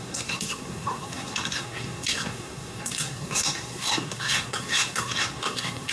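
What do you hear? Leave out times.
Close-miked chewing of crisp cucumber.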